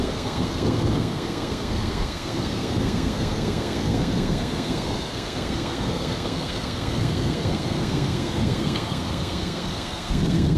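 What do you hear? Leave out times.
Thunderstorm at night: rain falling steadily.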